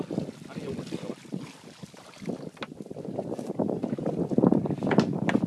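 Wind buffeting the microphone of a phone filming from an open boat, with water sounds around the drifting hull. It starts quiet and grows louder and gustier through the second half.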